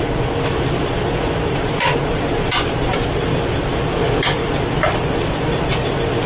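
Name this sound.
paintbrush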